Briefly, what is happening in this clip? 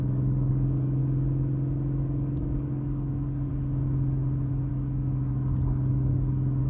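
Car engine and road noise heard from inside the cabin while driving: a steady low engine hum that holds its pitch.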